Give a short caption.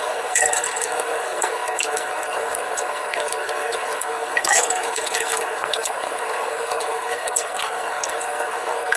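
Metal ladle clinking against a steel pot and a metal tray as sweetened milk is scooped and poured over güllaç sheets.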